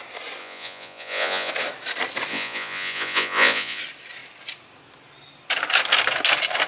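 Stiff clear plastic box cover crinkling in bursts as it is handled and lifted off, with a sharp click about three seconds in, then a second burst of crinkling near the end.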